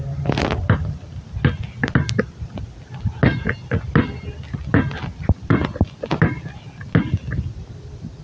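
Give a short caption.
A basketball being dribbled on a concrete driveway.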